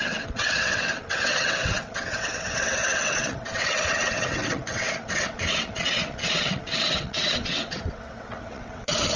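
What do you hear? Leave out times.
A hand-held turning tool cutting a large wooden blank spinning on an electric wood lathe, a rough rasping scrape in short strokes broken by brief gaps.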